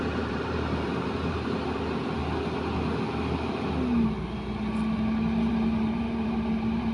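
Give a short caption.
Diesel engine of a Dynapac CA250 vibratory roller, stuck in mud, running steadily under load.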